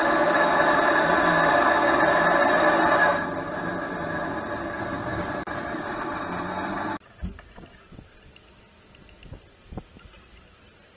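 Gas torch flame running steadily while it heats a bronze pipe fitting. It drops in level about three seconds in and cuts off suddenly about halfway through. After that there are only faint rubbing and a few light knocks as the fitting is wiped on a cloth.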